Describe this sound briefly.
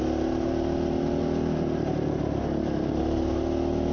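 Coleman CT200U minibike's single-cylinder four-stroke engine running under load on the road.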